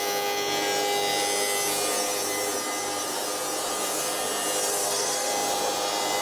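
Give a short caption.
Rikon 25-010H jointer-planer in thicknesser mode, its cutterhead planing a pine board as the board feeds through.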